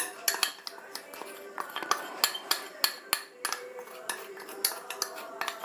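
Spoon knocking and scraping against a plastic cup as cornflour is tapped out into a stainless steel bowl: a string of light, irregular clicks and clinks.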